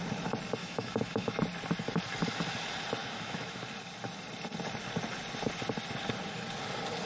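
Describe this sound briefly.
Mountain bike ridden downhill over a wooden boardwalk.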